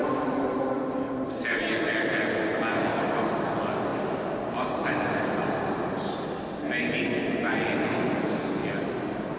Lisbon, Portugal - Sao Domingos Church
Sao Domingos Church, Lisbon.